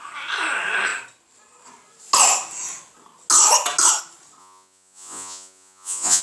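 Toddler coughing: a breathy vocal sound, then a few short, sharp coughs from about one and a half seconds in, with a softer one near the end.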